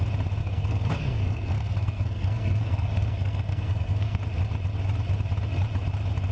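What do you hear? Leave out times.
Dragster engine winding down after a pass.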